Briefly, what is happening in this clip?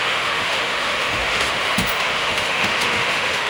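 H0-scale model train running along the layout's track: a steady rattling run of wheels on rail.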